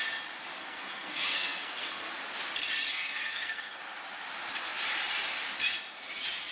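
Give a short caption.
A railcar rolling slowly over yard track.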